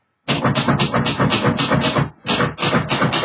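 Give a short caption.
Freshly refurbished 1951 Royal Quiet De Luxe manual typewriter being typed on.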